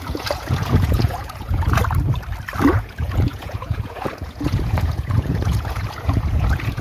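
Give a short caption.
Wind buffeting the microphone in gusts over choppy lake water lapping against rocks, with scattered short knocks and splashes.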